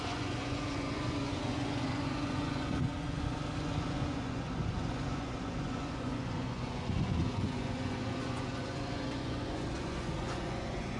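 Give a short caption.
Honda Acty mini truck's small three-cylinder engine idling steadily.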